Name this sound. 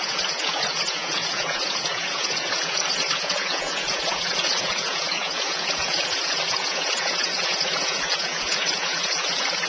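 creek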